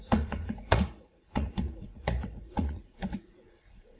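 Typing on a computer keyboard: about a dozen quick, irregular keystrokes with a short pause about a second in.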